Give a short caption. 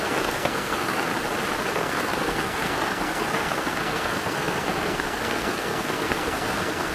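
Heavy downpour falling steadily on a paved lane and the roadside plants, a dense, even hiss of rain.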